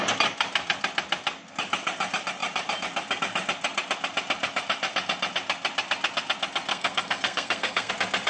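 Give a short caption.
Hydraulic rock breaker on a Hyundai 210LC-7 excavator hammering rock in rapid, evenly spaced blows over the steady running of the excavator's diesel engine.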